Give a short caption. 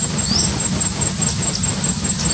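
A high, steady insect trill, like a cricket's, runs throughout.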